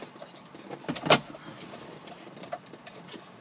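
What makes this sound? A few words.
car radio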